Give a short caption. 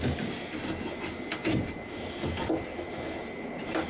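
Plastic conduit bushing being worked onto a connector in an electrical panel knockout: irregular clicks and rubbing of plastic on metal.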